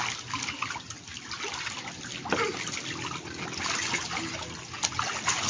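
Water trickling and splashing in a shallow children's pool, with a garden hose running into it and kids moving through the water.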